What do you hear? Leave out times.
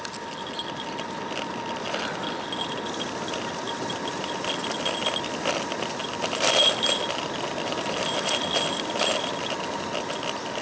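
Road bike rolling downhill: tyre and wind noise with the rattle of the handlebar-mounted gear, and a fast mechanical buzz of the kind a coasting freewheel makes.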